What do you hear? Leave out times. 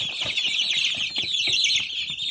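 Many domestic chicken chicks peeping together, a dense, continuous chorus of short, high chirps.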